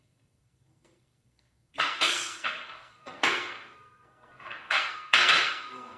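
Metal dumbbells clanking, about six loud clangs starting about one and a half seconds in, the last one left ringing.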